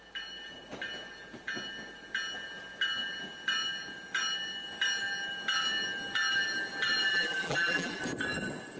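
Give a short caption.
MBTA commuter train approaching and running past.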